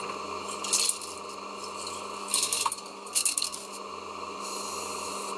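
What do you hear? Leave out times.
Aerosol spray-paint cans being handled.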